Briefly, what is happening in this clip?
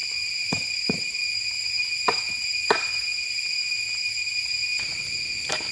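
A steady, high-pitched insect chorus.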